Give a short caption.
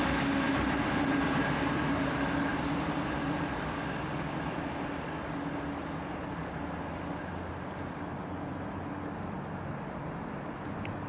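Grand Central Class 180 Adelante diesel multiple unit running past, its diesel engines droning with a steady low hum over wheel and rail rumble.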